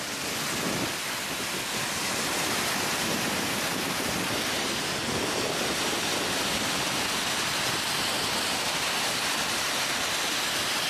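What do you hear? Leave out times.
Small Lake Michigan waves breaking and washing up over a sandy shore.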